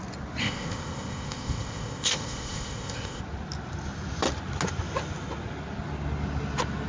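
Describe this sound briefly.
A vehicle passes.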